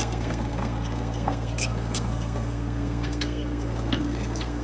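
An excavator's diesel engine running steadily, with scattered sharp clicks and cracks over the drone.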